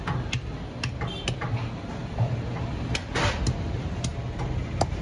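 Heavy butcher's cleaver chopping goat meat and bone on a wooden log chopping block: a string of sharp, irregular knocks, one with a short scrape, over a steady low hum.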